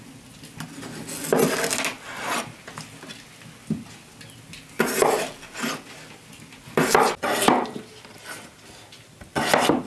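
Kitchen knife slicing raw red potatoes on a wooden cutting board: about five separate cuts a couple of seconds apart, each ending in a knock of the blade on the wood.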